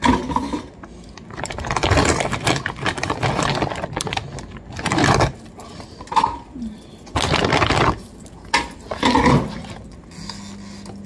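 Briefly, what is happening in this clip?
Plastic bag of frozen crumbed fish pieces crinkling and rustling as it is handled, with knocks and rattles.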